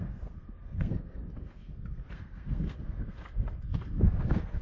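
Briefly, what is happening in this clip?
Footsteps crunching on a gritty sandstone trail, uneven steps as the walker climbs over rock ledges and steps.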